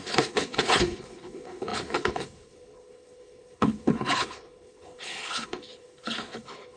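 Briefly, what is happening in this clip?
Marker rubbing and scratching across a plastic milk jug as lines are drawn, with the hollow jug knocking and rattling as it is turned and handled.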